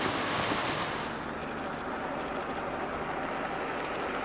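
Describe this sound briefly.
Diesel engines of military trucks and eight-wheeled armoured personnel carriers running and driving by.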